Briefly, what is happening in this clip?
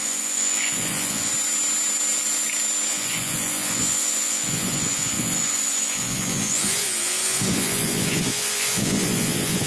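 Electric hand whisk running steadily as it beats a frothy egg batter in a glass dish.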